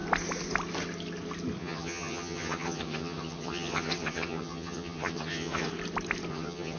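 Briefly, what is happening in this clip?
Liquid bubbling and dripping in glass laboratory apparatus: a continual scatter of small drips and gurgles over a steady low hum.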